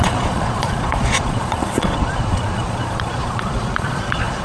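A series of short, sharp clicks or taps at irregular intervals, roughly two a second, over a faint, steady outdoor background.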